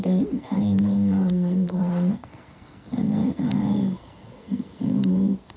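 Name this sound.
voice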